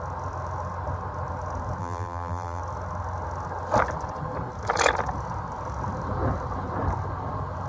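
Bayliner Capri 2052 cuddy boat's engine running steadily at slow speed, a low hum with a mid-pitched drone over it. Two brief sharp noises cut through it about three and a half and four and a half seconds in.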